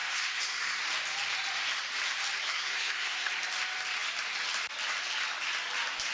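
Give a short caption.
Crowd applauding steadily.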